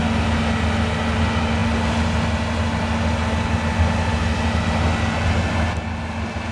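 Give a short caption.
New Holland CX combine harvester with an eight-row Geringhoff corn header harvesting standing maize: the engine and threshing machinery run under load in a loud, steady drone.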